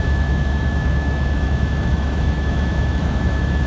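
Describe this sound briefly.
Helicopter cabin noise in steady flight: a loud, constant low drone from the rotor and engine with a steady high whine on top.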